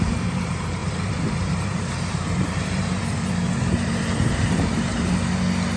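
Vehicle engine running steadily, a constant low drone with no change in speed.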